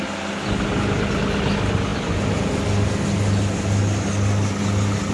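John Deere 5310 tractor's three-cylinder diesel engine running steadily, powering a soybean thresher. A deep hum swells and fades about every half second under the steady engine note.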